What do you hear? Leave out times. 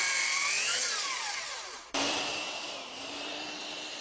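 Electric hand planer running with a steady whine as it shaves a squared wooden beam.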